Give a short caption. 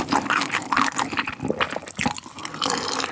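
Close-miked eating of a sauce-coated fried chicken drumstick: bites and crunching with chewing, many small crackles and clicks throughout, the bites louder at times.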